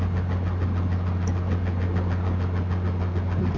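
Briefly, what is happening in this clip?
Steady low hum with a faint hiss, the background noise of a lecture recording with no speech.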